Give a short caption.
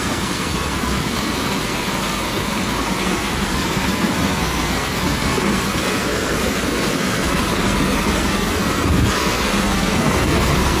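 Mahindra Bolero pickup's diesel engine labouring slowly up a rocky track, growing louder as it comes closer, with water running over the stones.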